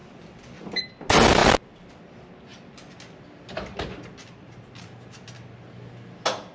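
Kitchen handling sounds as an oven door is pulled open: a few knocks and clicks in the second half. Earlier, a brief, very loud rush of noise, the loudest thing here, about a second in.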